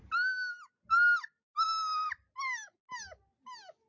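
Mixed-breed puppy whining: a run of about seven high, pitched cries, the first three longer and level, the rest shorter and falling in pitch.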